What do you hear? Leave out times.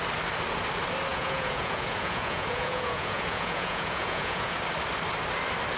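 Steady, loud rushing noise, like wind on the microphone or running water.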